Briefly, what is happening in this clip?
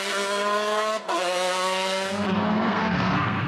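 Rally cars at full throttle on a tarmac stage, engines revving hard and climbing in pitch through the gears, with short breaks at each gear change.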